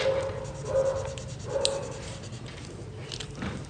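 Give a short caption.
Wax crayon rubbing on paper in a few short colouring strokes.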